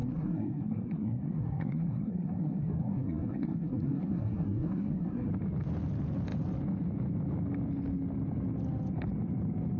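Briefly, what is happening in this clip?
Dualtron Thunder electric scooter riding along a dirt path: a steady rumble of tyres on the dirt and wind, with a faint motor whine drifting gently up and down in pitch and scattered small clicks.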